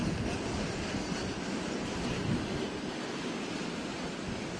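Freight train moving on the rails: a steady low rumble of wheels on track.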